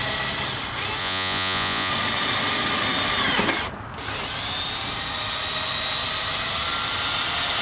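Cordless drill running in two long spells of about four seconds each. The motor winds down and stops just before the halfway point, spins up again a moment later, and cuts off near the end.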